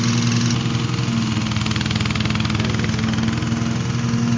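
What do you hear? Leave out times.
A small engine running steadily at one speed, giving a constant low hum.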